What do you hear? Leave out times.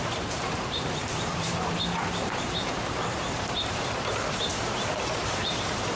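Steady hiss of rain falling, with small birds chirping repeatedly in short high notes.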